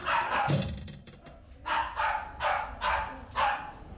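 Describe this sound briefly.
A dog barking.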